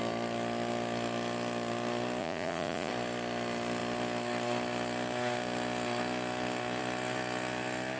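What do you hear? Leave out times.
Powered ice auger drilling a hole through lake ice, its motor running steadily under load, the pitch dipping slightly now and then as the bit bites.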